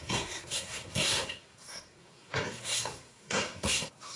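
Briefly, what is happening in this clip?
A hacksaw cutting a small brass fitting clamped in a vise.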